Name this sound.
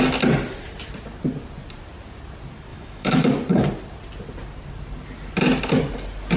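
chisel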